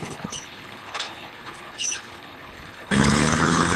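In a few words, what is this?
motorcycle engine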